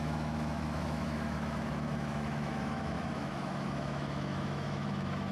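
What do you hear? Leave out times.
Heavy diesel engines of a Caterpillar 330C crawler excavator and Bell articulated dump trucks running steadily under working load as the excavator digs and loads a truck. The engine note shifts a little in pitch now and then.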